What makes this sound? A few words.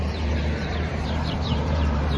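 vehicle engine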